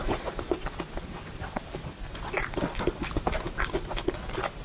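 Metal spoon digging into and scraping through a soft mousse cake, with scattered small clicks and scrapes.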